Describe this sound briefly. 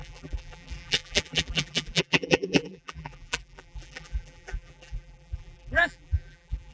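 Paintball markers firing: several bursts of rapid sharp pops.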